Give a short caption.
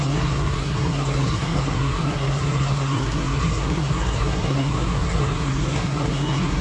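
Helicopter's engine and rotors running steadily: a constant loud drone with a strong low hum.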